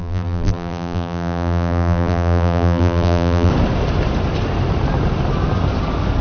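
A car passing along a paved street, its tyre and engine noise swelling to a peak around the middle and easing off.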